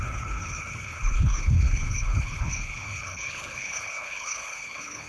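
Night bush chorus of insects and frogs: a steady high trill with a higher chirp repeating about every half second. A few low thumps sound between about a half and two and a half seconds in.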